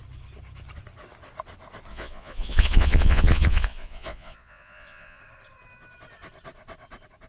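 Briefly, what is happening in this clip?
Dog panting close by over a run of small clicks.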